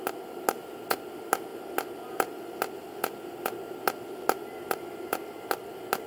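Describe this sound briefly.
Tenya TIG250PC inverter TIG welder in cold-TIG pulse mode.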